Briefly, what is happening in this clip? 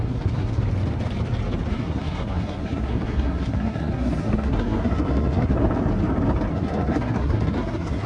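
Automatic car wash spraying water and soap over the car, heard from inside the cabin.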